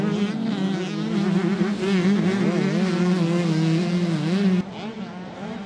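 Motocross bike engines revving hard as riders pass close, their pitch rising and falling with throttle and gear changes. About four and a half seconds in, the near engine sound cuts off suddenly, leaving quieter engines further off.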